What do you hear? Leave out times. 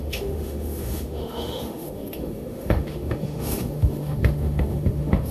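Knife slicing through a stack of corn tortillas on a plastic cutting board: soft scraping strokes with a few sharp clicks of the blade.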